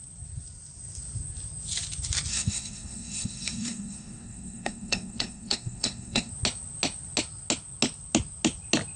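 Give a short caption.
Machete knocking a cut bamboo stake into the ground.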